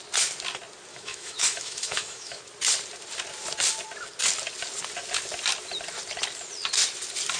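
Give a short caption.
Twigs and branches snapping and cracking as they are handled in brush.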